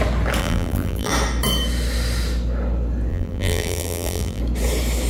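Eating sounds at a bowl of ramen: a sharp clink of a utensil on dishware about a second in, briefly ringing, then a few soft breathy hisses.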